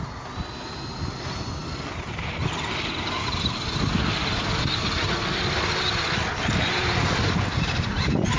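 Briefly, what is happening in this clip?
Traxxas Summit electric RC truck's motor and gears whining, the pitch sliding up and down with the throttle, with tyre and running noise from the snow-covered ice.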